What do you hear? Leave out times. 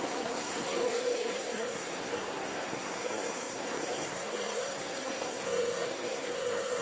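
Hoover TurboScrub carpet washer switching on and running steadily while it shampoos a rug, its motor holding one steady tone over the suction noise.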